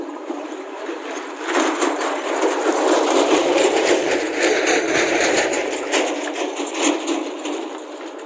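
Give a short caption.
JCB 3DX backhoe loader at work.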